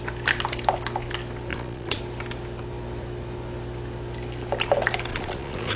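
Thin, light-trace cold process soap batter pouring from a plastic pitcher into a lined mold: faint soft splats and small clicks, heard over a steady low hum.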